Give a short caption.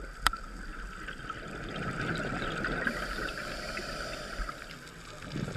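Underwater audio on a scuba dive.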